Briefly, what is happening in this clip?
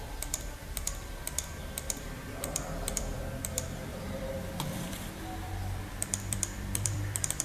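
Light, irregularly spaced clicks at a computer, one or two at a time.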